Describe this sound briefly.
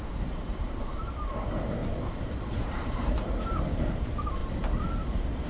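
Kintetsu 5800 series electric train running, heard from on board.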